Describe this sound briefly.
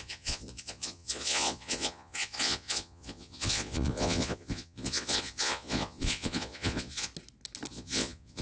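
Foil Pokémon booster pack wrapper being torn open and crinkled by hand: a long run of irregular sharp crackles and rips.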